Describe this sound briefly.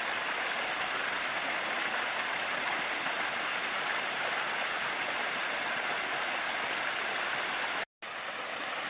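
Mountain stream water pouring in a small cascade down a mossy rock cleft: a steady rushing and splashing.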